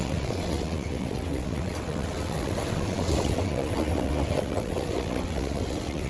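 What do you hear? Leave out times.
Freight train of autorack cars rolling past close by.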